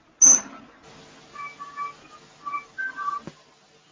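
A short sharp hiss about half a second in, then a few faint whistled notes, separate and at changing pitches, followed by a soft click.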